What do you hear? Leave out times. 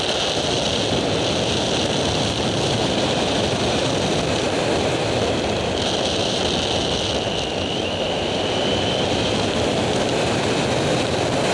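Wind rushing over the microphone of a camera on a Triumph Street Triple at road speed.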